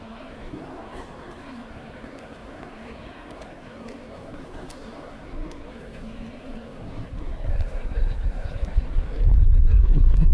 bilbao santiago cathedral
In front of the cathedral of bilbao. Cold and windy sunday.
Biscay, Spain